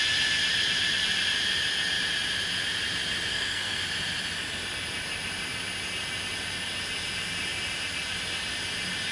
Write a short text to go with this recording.
Cicada and Bird sounds, Zoom H2n MS+XY